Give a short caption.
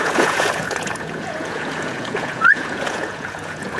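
Lake water splashing and lapping around a wading dog, with a faint steady low hum underneath.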